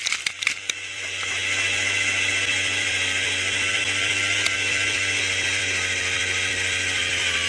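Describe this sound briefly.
Power ice auger boring through lake ice.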